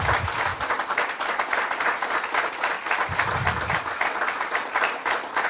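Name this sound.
applause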